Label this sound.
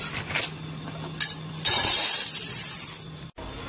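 water tap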